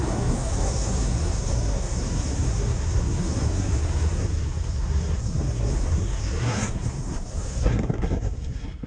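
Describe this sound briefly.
Steady, loud rush of air buffeting the camera's microphone during a wingsuit flight at full flying speed.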